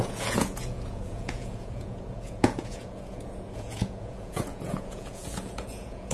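Small paperboard product boxes being handled and lifted out of a corrugated cardboard shipping carton: a rustle of card near the start, then scattered sharp taps and knocks of box against box.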